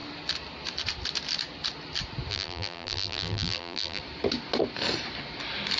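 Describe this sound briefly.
A 3x3 speedcube being turned very fast by hand.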